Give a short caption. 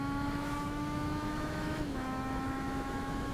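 Triumph Street Triple 675's inline three-cylinder engine, heard over wind rush on the microphone. It runs steadily.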